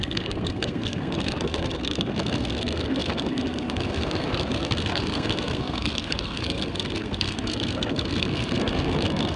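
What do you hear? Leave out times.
Mountain bike running down a dirt downhill trail: tyres rolling over dirt and stones while the bike rattles with many small clicks.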